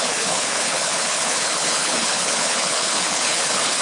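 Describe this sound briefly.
Steady rushing of a 30 m mountain waterfall, with water pouring over rock and splashing into its pool.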